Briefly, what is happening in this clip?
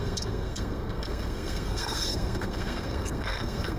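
A small dog eating its meal from a bowl.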